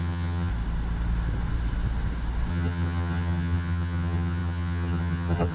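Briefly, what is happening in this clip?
Car driving along at speed, heard from inside: a steady low rumble of road and engine noise.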